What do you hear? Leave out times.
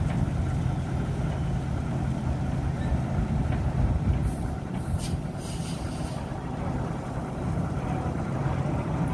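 Steady low rumble of diesel truck engines and hydraulic truck-dumper machinery.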